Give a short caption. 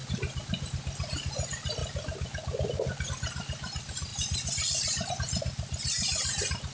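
Tubewell water gushing from the outlet pipe and splashing onto a woven charpai and the ground below, with the pump's engine thudding rapidly and steadily underneath.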